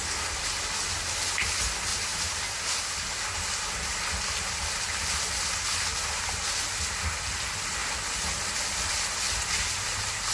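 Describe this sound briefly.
Steady wind on the microphone: a low rumble under a constant rushing hiss, with a few faint ticks.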